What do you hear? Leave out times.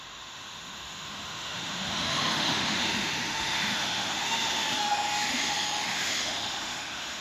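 Electric locomotive EU47-008 passing through.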